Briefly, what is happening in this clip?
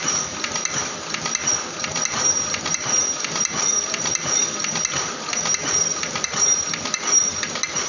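Plastic bag making machine with a pneumatic hole punch running steadily: a continuous mechanical rattle with a steady high-pitched whine.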